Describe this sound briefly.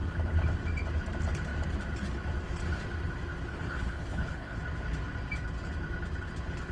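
Vehicle driving over rough bush ground.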